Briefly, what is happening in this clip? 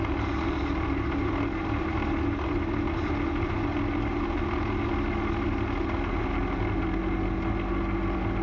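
ATV engine running steadily under way, heard from a camera mounted on the machine, its pitch shifting slightly a couple of times as the riding speed changes.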